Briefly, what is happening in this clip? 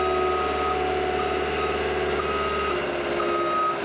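Cat 297C compact track loader's diesel engine running as the machine is driven, its pitch shifting up and down several times.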